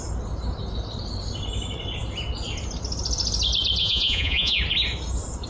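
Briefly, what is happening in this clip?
Wild birds chirping on and off over a steady low background hum.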